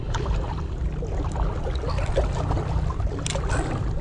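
Handling noise from a fish being freed in a mesh landing net: scattered light rustles and taps over a steady low rumble, with one sharper click about three and a half seconds in.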